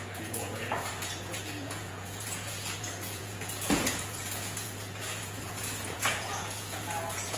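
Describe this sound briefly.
A few scattered knocks and clanks from armoured fighters moving and handling rattan weapons and shields.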